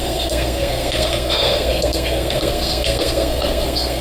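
Irregular light clicking of a computer keyboard and mouse as a block of code is selected, cut and pasted, over a steady low room hum.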